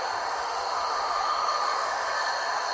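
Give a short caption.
Model Amtrak F40PH locomotives pulling a passenger train past, a steady running hum and hiss with a few held tones.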